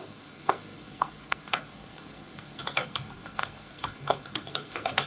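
Computer keyboard keys clicking faintly as text is typed: a few separate keystrokes at first, then a quicker, irregular run of presses in the second half.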